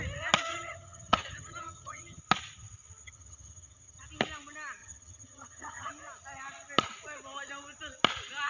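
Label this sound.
knocks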